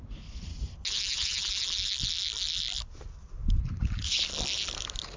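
Fly reel's click drag ratcheting in a fast, even buzz as line is pulled off it: one pull of about two seconds, then a shorter one near the end, with a few low knocks of handling between.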